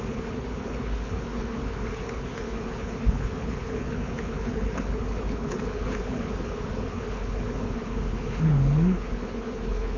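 A swarm of honeybees buzzing, a steady low hum of many wings. A single light knock comes about two and a half seconds in, and a short low hum from a voice near the end.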